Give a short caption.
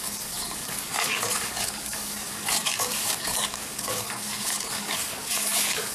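Gloved hands kneading crumbly cottage cheese dough in a glass bowl: plastic gloves crinkling and dough squishing, with irregular crackles and a few sharp clicks.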